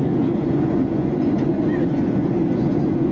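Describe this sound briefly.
Steady in-flight cabin noise of a Boeing 737-800: the low, even hum of its CFM56-7 turbofan engines and the rush of air past the fuselage, heard inside the cabin at a window seat over the wing.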